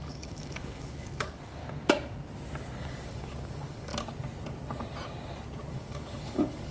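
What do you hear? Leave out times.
Screwdriver prying rubber feet out of the base of a DF83 coffee grinder.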